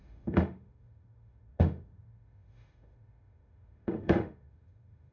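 Dull knocks of objects being handled: a quick double knock about half a second in, a single knock near two seconds, and another double knock just after four seconds.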